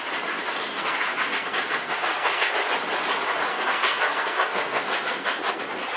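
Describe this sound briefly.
Narrow-gauge passenger coaches of the Cumbres & Toltec Scenic Railroad rolling past close by, their wheels clacking rapidly and steadily over the rail joints.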